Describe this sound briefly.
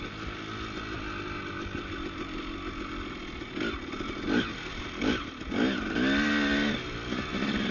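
KTM 300 EXC two-stroke single-cylinder enduro engine being ridden off-road, revving up in short repeated bursts as the throttle is opened and closed, its pitch rising with each burst and dropping back between.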